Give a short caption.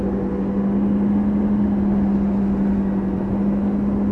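Tow boat's engine holding a steady 34 mph, a constant drone over the rush of wake and wind, its level swelling a little now and then.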